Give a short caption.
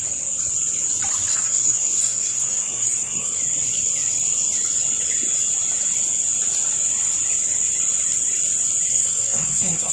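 Steady high-pitched drone of insects.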